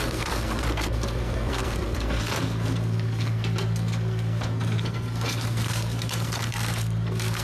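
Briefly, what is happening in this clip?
Kubota KX040-4 mini excavator's diesel engine running while its bucket and claw grab and crush broken house timber, with frequent sharp cracks and clatters of splintering wood.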